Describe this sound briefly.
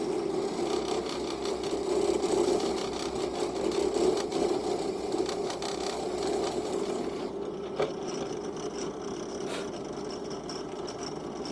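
Drill press motor running steadily while boring into a small wooden strip and disc clamped in a machine vice.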